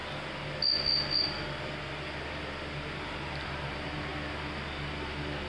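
Three short high-pitched chirps in quick succession about half a second in, over a low steady hum of room noise.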